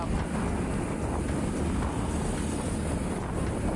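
Wind rushing over the microphone of a moving Honda Supra GTR 150 motorcycle, with engine and road noise underneath, steady throughout.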